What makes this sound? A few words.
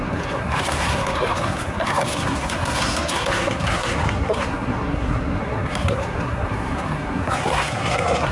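water splashing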